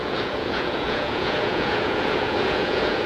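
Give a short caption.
Steady rushing noise from the fuelled Space Launch System rocket standing on the launch pad, with a faint steady tone running through it.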